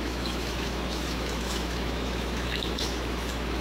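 Water pouring in a thin, steady stream from a plastic jug into a steel pot of cut pumpkin and green chillies, faint, with a couple of light ticks about three seconds in.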